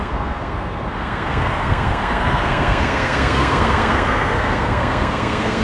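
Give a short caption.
A car passing along the street.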